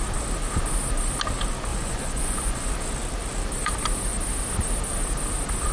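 Insects trilling in the grass, a steady high pulsing buzz, with a few sharp clicks and taps as a bass is handled on a plastic measuring board.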